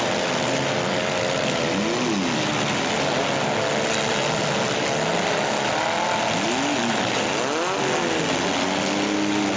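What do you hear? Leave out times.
Engines of several compact demolition-derby cars revving at once, their overlapping pitches rising and falling continuously.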